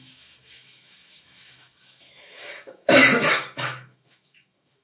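Whiteboard duster wiping the board in quick back-and-forth strokes, faint and evenly repeated. About three seconds in, a man coughs loudly, with a shorter second cough just after.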